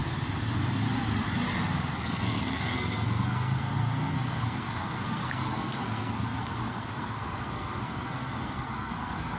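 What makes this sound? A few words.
siren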